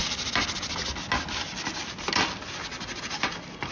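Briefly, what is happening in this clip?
Cloth rubbing and scrubbing over the plastic frame of an HP printhead cleaning cassette, with a handful of sharp plastic clicks and knocks as the frame is worked on.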